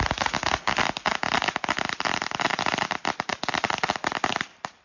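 A string of firecrackers going off: a rapid, continuous volley of sharp cracks for nearly five seconds that stops abruptly, followed by one last crack.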